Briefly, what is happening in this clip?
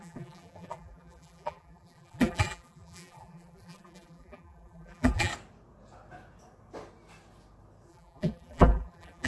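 Metal ladle scraping and clinking against a stainless steel pot while scooping thick purée, in scattered knocks with quiet between.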